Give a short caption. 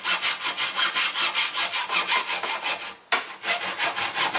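Hand hacksaw cutting an aluminium L-bracket clamped in a vise.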